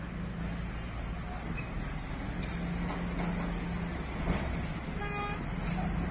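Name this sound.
horn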